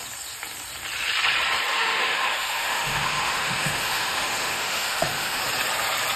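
Chicken breast cutlets sizzling in a frying pan with a little hot oil. The sizzle rises about a second in, as another cutlet goes into the pan, and then holds steady.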